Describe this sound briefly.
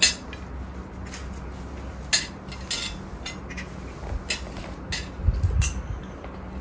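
Forks and spoons clinking against china plates during a meal: scattered sharp clinks.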